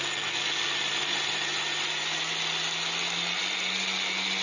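Electric mixer grinder (mixie) running steadily with a loud motor hum, grinding soaked rice, lentils and mudakkathan leaves into a coarse adai batter in its steel jar.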